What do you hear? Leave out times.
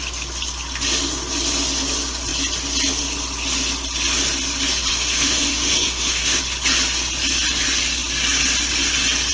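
Steady stream of water from a pull-down kitchen faucet running into a stainless steel sink, splashing over a butternut squash as it is washed by hand.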